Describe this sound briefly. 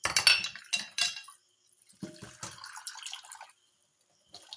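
Plastic plates, bowls and a wooden spoon and chopsticks clattering and knocking in a stainless steel sink, in short bursts. Tap water splashes into a plastic bowl in brief runs between the clatters.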